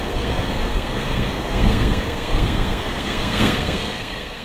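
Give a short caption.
Freight train of tank wagons rolling past at close range: a steady rumble and clatter of steel wheels on rail.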